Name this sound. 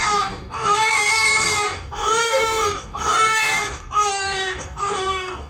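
baby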